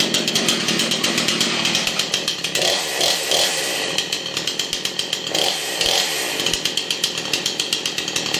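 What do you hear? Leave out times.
Craftsman S205 46 cc two-stroke chainsaw engine running just after a cold start.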